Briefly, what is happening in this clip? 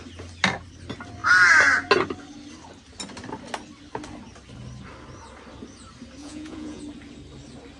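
Bird calls, mostly faint.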